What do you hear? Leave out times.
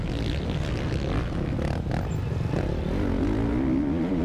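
Single-cylinder four-stroke engine of a Honda CRF450R motocross bike at race pace, heard from on board. Its pitch climbs and drops over and over as the throttle is opened and chopped through the gears.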